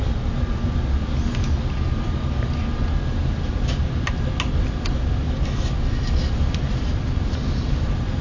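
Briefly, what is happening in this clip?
Steady low rumble.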